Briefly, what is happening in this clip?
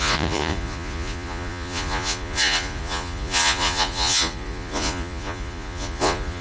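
A pot of whole lobsters boiling on a stovetop: irregular ticking and clinking, a few clinks with a short metallic ring, over a steady background.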